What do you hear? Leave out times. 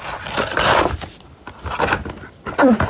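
Cardboard and plastic toy-car blister packaging being torn open by hand, with crinkling and several short ripping bursts.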